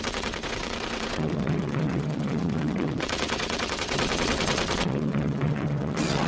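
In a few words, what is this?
clatter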